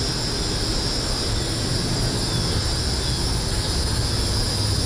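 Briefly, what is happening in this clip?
A steady low rumble.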